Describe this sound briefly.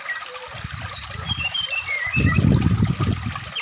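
Brown-chested jungle flycatcher (SRDC) singing a varied run of short chirps, trills and whistles over the steady trickle of a shallow stream.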